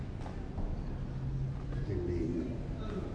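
Outdoor ambience of people's voices in a stone passage, with footsteps on stone and a louder moment right at the start.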